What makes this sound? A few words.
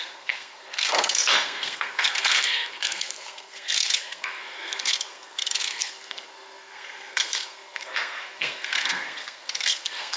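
vegetable peeler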